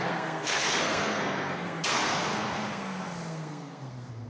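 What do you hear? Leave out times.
Modified exhaust of a Toyota RunX hatchback being revved hard in an underground car park.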